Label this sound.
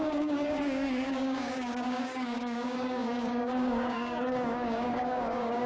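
boat engine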